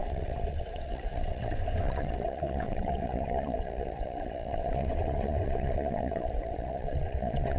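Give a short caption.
Steady underwater rumble and gurgling of air bubbles streaming from divers' scuba gear and an air-fed diving helmet, heard through a submerged camera.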